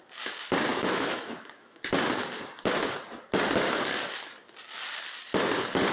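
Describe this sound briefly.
Aerial fireworks bursting in quick succession.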